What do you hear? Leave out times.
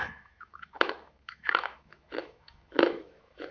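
A person biting and chewing hard pieces of baked clay close to the microphone.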